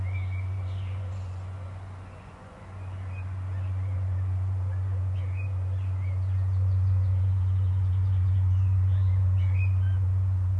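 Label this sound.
bird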